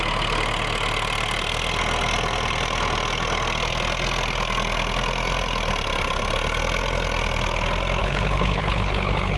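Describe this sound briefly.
Diesel farm tractor engine running steadily under load while pulling a mounted reversible mouldboard plough through the soil.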